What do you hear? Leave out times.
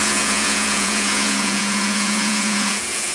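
CNC milling machine's end mill cutting a metal part under flood coolant: a steady machining noise.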